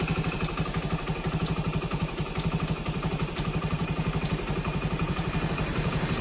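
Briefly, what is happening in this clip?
A vehicle engine running steadily with an even, rapid beat.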